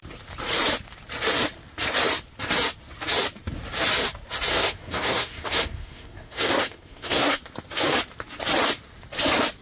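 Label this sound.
scraping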